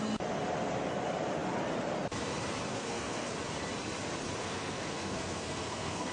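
Steady, loud roar of biscuit production-line machinery on a factory floor: an even noise with no distinct rhythm. It shifts abruptly about half a second in and again about two seconds in.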